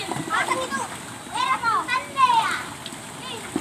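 Children's high-pitched voices calling out in short bursts, over water splashing as they wade about in a shallow stream.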